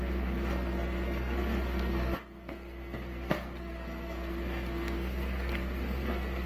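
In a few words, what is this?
tractor engine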